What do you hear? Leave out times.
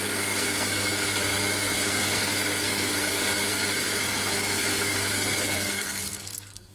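Belt-driven Chinese mini lathe running steadily, its motor and V-belt drive giving a hum with a few steady tones.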